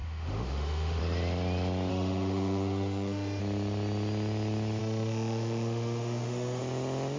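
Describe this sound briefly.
Dodge Ram pickup's diesel engine with a big single turbo, revved hard and held while the truck stands still.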